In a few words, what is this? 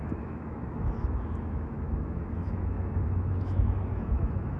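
background rumble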